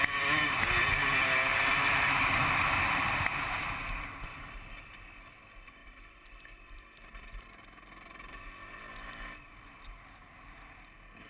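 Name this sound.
dirt bike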